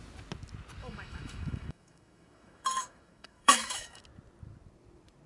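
A spoon clinks lightly a few times against a small metal cooking pot, over a low outdoor noise bed. After a sudden cut to near silence, there are two short, loud voice bursts, the louder one about three and a half seconds in.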